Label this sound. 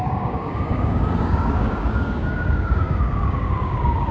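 siren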